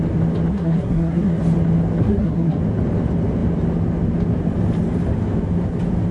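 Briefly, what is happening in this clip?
Airbus A340-300's CFM56 jet engines running at taxi power, heard inside the cabin as a steady rumble with a strong low hum.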